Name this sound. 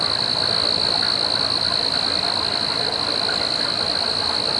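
animal call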